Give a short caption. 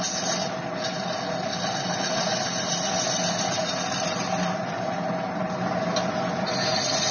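Wood lathe running with a steady motor hum while a hand-held turning tool cuts the spinning wooden blank.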